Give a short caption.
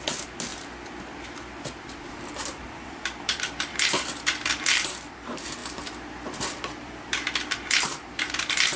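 Philippine 5-peso coins fed one after another into an Allan universal coin acceptor, each rattling through the mechanism and dropping into a box below.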